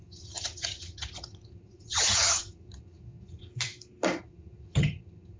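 Small objects handled on a wooden workbench: light rustling, then a loud burst of noise lasting about half a second a little after two seconds in, followed by three sharp clicks or taps.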